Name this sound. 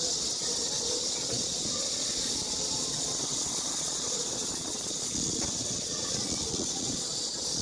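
hiss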